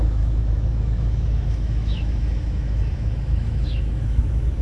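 Outdoor background with a steady low rumble, likely vehicles or wind, and a short high bird chirp twice, about two and four seconds in.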